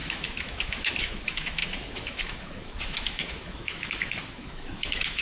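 Computer keyboard keys clicking as a sentence is typed, in short irregular runs of keystrokes with brief pauses between them.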